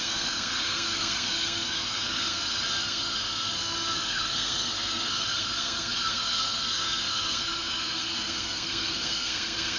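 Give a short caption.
Steady industrial workshop machinery noise: a continuous loud hiss over a low hum.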